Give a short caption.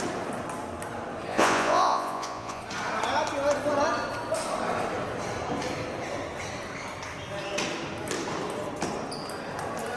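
Table tennis balls clicking off tables and bats in scattered, irregular rallies on several tables in a hall.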